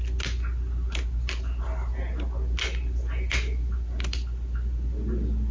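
Six or so short, sharp clicks and taps, unevenly spaced, over a faint steady low hum.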